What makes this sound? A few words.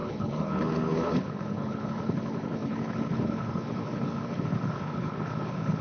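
ATV engine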